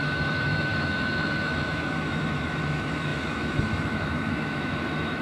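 Diesel air heater running steadily, its blower fan drawing air through the burner with a constant high whine over a steady rush. It has just fired up on 100% biodiesel and is self-sustaining, putting out heat.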